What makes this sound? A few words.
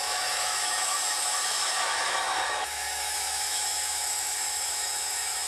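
wood lathe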